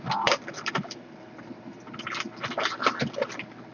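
Small plastic parts of a Shopkins toy vending machine clicking and scraping as they are handled and fitted together, in two quick runs of clicks, the first in the opening second and the second about two seconds in.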